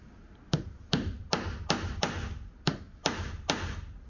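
Claw hammer driving a nail into stacked plywood: eight sharp strikes starting just under a second in, a little over two a second, with a short pause after the fifth. Each strike rings briefly.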